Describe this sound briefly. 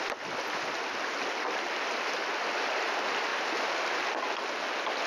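River rapids rushing steadily around a kayak as it runs through white water. A few sharp knocks break in.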